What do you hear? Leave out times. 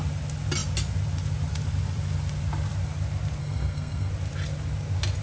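Metal spatula stirring and scraping onion-tomato masala as it fries in oil in a kadhai.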